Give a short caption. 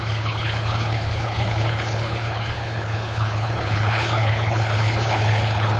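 Diesel engines of a John Deere 6930 and a New Holland TS135 tractor running steadily under load while pulling ploughs.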